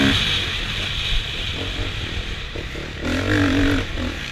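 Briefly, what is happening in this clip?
KTM 250 EXC two-stroke enduro motorcycle, heard from the rider's helmet, revving up and down again and again as it is ridden over rough dirt, with wind and track noise underneath.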